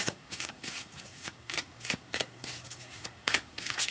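Tarot deck being shuffled by hand: a string of quick, irregular card flicks and slaps.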